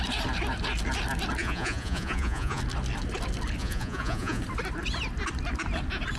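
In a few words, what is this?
geese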